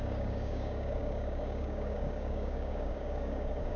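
Motorcycle engine running steadily in third gear at about 35 km/h, a low, even rumble with road noise.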